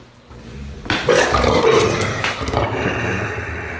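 A dog vocalizing: a quick run of short calls starting about a second in, followed by a quieter drawn-out sound.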